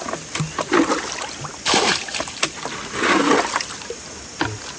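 Water being scooped out of a small pond and thrown aside, in a few irregular splashing swishes, the longest about three and a half seconds in, with a couple of sharp knocks near the end.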